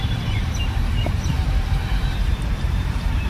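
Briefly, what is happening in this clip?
Steady low outdoor background noise, with a few faint high chirps.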